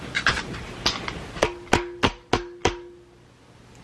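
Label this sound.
knocking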